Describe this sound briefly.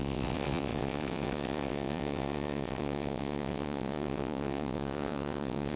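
Wind rushing over the microphone of a camera on a paraglider in flight.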